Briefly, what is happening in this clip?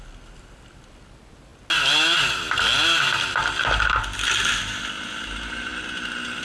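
Gas chainsaw cutting into a tree trunk at full throttle.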